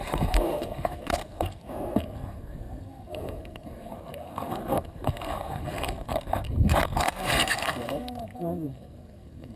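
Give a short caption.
Wind buffeting a helmet-mounted camera and a downhill mountain bike's tyres and frame rattling over a rough dirt track at speed.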